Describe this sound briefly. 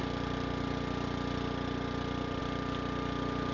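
Small gasoline engine running steadily, its note shifting abruptly a few times.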